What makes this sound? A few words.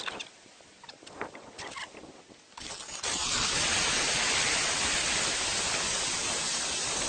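core drill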